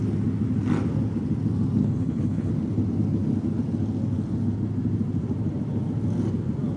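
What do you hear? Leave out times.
Several motorcycle engines idling with a steady low rumble, heard through a helmet camera.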